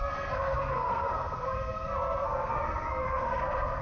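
Pack of beagles baying in chorus while running a swamp rabbit's trail, several long overlapping howls at once.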